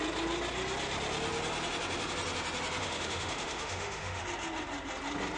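Eicher 380 tractor's diesel engine running steadily, with a whine that slowly rises and falls in pitch twice as the engine speed and load change.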